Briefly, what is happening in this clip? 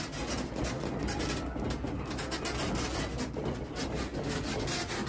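A room shaking in a strong earthquake: a steady low rumble with dense, rapid rattling and creaking of the building and its furnishings.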